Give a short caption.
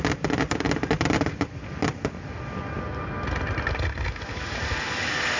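Starmine fireworks barrage.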